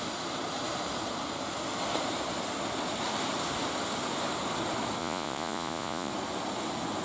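Sea surf breaking and washing in, a steady rushing noise that swells just after the start, with wind rumbling on the microphone.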